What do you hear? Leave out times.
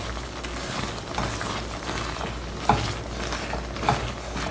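Silicone spatula stirring and scraping a thick cashew-paste mixture with ghee around a nonstick pan on the heat, with frequent short scrapes and soft knocks over a steady sizzle as the mixture bubbles.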